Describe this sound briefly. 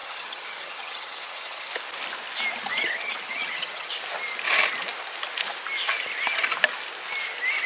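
Rural outdoor ambience.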